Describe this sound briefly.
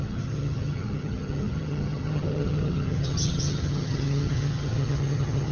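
Steady low engine rumble.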